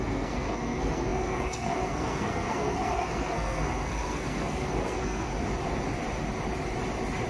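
Rotary continuous drum charcoal pyrolysis furnace running, a steady even machine noise with no change in level.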